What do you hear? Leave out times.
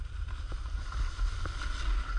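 Wind buffeting an action camera's microphone as a snowboard slides downhill, a steady low rumble with repeated short hissing scrapes of the board's edges on the snow.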